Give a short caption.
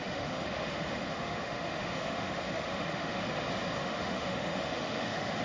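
A John Deere 9600 combine harvesting corn and augering grain into a Brent 620 grain cart, with a John Deere 4640 tractor pulling the cart alongside: a loud, steady drone of diesel engines and harvesting machinery with several held tones.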